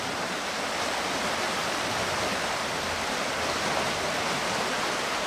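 Creek running high: a steady rush of fast-flowing water.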